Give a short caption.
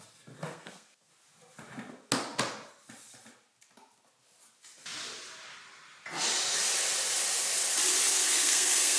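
A few scattered soft knocks and rustles.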